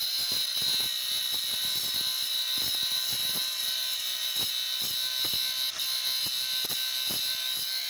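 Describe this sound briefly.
Electric angle grinder running continuously with a steady high whine as its disc grinds rust off a steel sheet.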